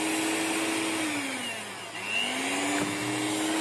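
Electric hand mixer running steadily while its beaters whip egg-based sponge cake batter. About midway the motor's pitch drops and then climbs back up to its earlier speed.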